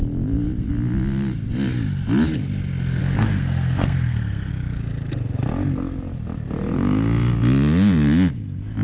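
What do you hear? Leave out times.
Beta RR enduro motorcycle engine revving hard as it is ridden over a dirt track, its pitch climbing and dropping again and again with each throttle opening and shift, heard close up from on board.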